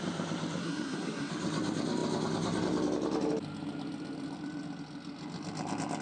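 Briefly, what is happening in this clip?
1992 Mercedes 190E 2.6's inline-six running through a loud aftermarket exhaust, an engine with a known misfire.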